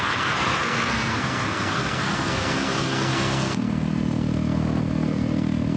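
Motorcycle accelerating with loud rushing wind noise, its engine note rising. After an abrupt cut about four seconds in, a motorcycle engine runs at a steady speed with an even, pulsing drone.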